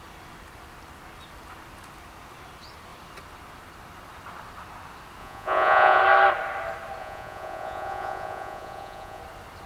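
Steam locomotive's whistle giving one loud blast of about a second, about halfway through, followed by a fainter trailing tone at a similar pitch that fades over the next two seconds.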